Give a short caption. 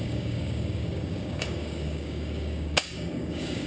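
Airsoft guns firing.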